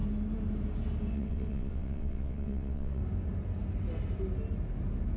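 Coach engine and road noise heard from inside the cabin of a moving bus, a steady low rumble.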